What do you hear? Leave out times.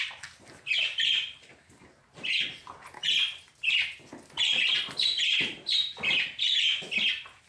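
Squeaky dog toy being chewed, squeaking over and over.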